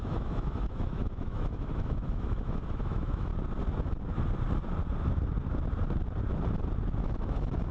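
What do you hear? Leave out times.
Heavy wind buffeting on the microphone and road noise from a car at speed.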